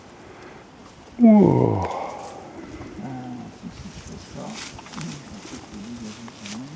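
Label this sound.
voice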